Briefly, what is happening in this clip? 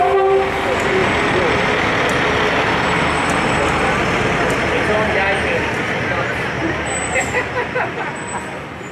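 Fire trucks rolling past in a parade, their engines running under steady crowd and street noise.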